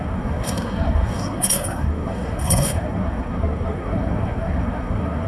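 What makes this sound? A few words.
clinking objects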